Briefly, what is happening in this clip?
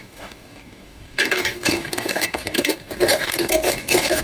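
Stripped wire pieces being stuffed by hand into a rusty tin can.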